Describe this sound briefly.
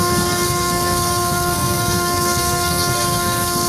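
G46 electric model-airplane motor spinning its propeller on a 5-cell pack. It throttles up slowly with a rising whine.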